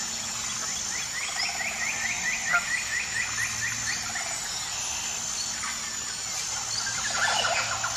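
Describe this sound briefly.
Marsh wildlife ambience.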